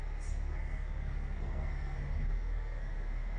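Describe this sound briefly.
A bus's diesel engine running with a steady low drone.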